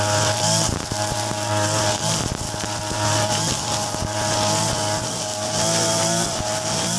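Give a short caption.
Mitsubishi brush cutter's small petrol engine running steadily with its nylon trimmer line spinning through grass, the engine note wavering slightly as the line meets the grass.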